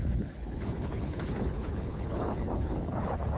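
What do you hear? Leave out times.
Vehicle engine drone and road rumble of a car driving on a gravel dirt road, heard from inside the vehicle.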